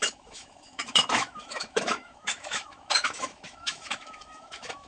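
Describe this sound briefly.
Dishes being handled and stacked by hand.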